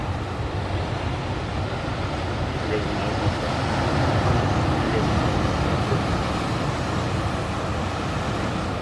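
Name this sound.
surf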